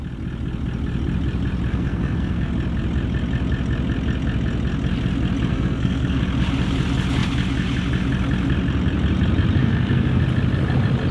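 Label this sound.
vehicle engine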